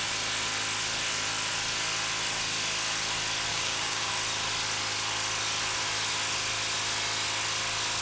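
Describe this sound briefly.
Makita brushless 1/2-inch cordless impact wrench hammering without a break as it drives a long screw into a log, the screw going down very slow in the dense wood.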